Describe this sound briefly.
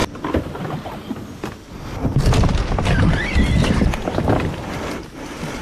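Branches and leaves rustling, with bumping and scraping, as a plastic kayak is pushed through brush to the water's edge.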